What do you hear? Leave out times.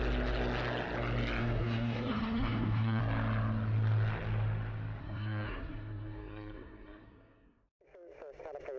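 Avro Lancaster's four Rolls-Royce Merlin V12 engines and propellers during a low pass.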